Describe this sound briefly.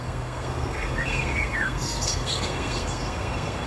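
Garden birds singing.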